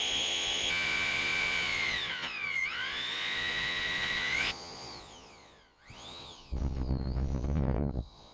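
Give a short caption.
Electric ducted fan of an RC Harrier jet model whining as it taxis, its pitch dipping and rising with the throttle across several short cuts.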